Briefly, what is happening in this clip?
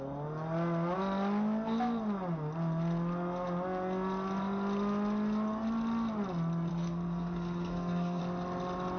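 Supercharged Mazda MX-5 Miata ND four-cylinder through a Borla exhaust with custom 4-into-1 headers, accelerating hard.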